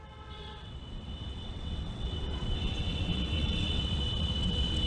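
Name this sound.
street traffic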